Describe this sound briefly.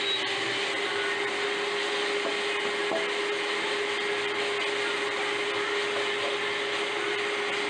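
Minced pork sizzling gently as a wooden spatula stirs and scrapes it around a coated wok, with a few light taps of the spatula against the pan. A steady hum runs underneath.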